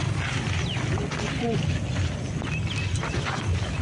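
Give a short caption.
Hands digging through dry paddy grain in basins: faint rustling with scattered small clicks, while voices murmur faintly in the background.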